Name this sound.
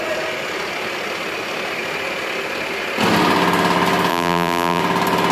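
milling machine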